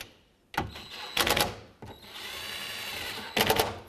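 Cordless impact driver running the mirror's mounting nuts down onto their studs, two runs. Each is a steady motor whine that ends in a short burst of rapid hammering as the nut seats, about one and a half seconds in and again near the end.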